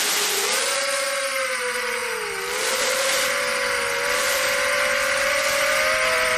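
FPV quadcopter's brushless motors (1603, 2800KV) and propellers whining, the pitch dipping and climbing with the throttle, over a rush of air.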